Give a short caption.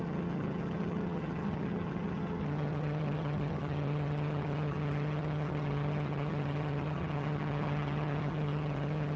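Model Cessna's motor and propeller running loud and steady, close to the onboard camera.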